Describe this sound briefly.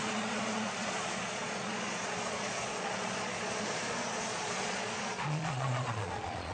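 Turbocharged diesel engine of a 10,000 lb Pro Stock pulling tractor running flat out under load as it drags the weight sled, a steady loud tone with a hiss on top.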